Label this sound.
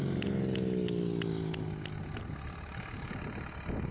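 motorcycle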